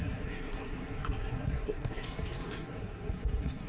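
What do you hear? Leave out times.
Reef aquarium water splashing and trickling as a hand lowers a coral colony into the tank and works it into place, with scattered small clicks and knocks.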